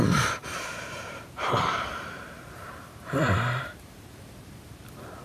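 A person's heavy breaths and gasps close to the microphone: a loud one at the start, two weaker ones about two and nearly three and a half seconds in, the last falling in pitch.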